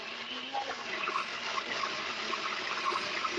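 Nutribullet Pro 900-watt personal blender running steadily, churning a thick mix of Greek yogurt, cream cheese and cocoa powder.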